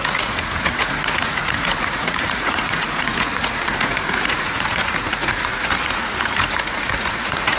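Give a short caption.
HO scale model trains running on KATO Unitrack: a dense, fast clicking and rattle of model wheels on the rails. It grows louder as an E5 Shinkansen model passes close by.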